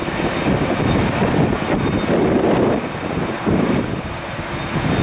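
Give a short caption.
Jet airliner engines running as a Boeing 787 taxis and lines up on the runway, heard through gusty wind noise on the microphone.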